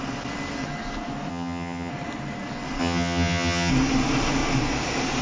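Creality K1C 3D printer running a print: a steady whir, mostly its cooling fans with a little printhead movement, growing somewhat louder a little over halfway through.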